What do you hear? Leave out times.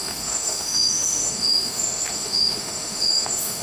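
Nocturnal rainforest insects chirping in a steady chorus: several high-pitched callers repeat evenly spaced chirps at different pitches.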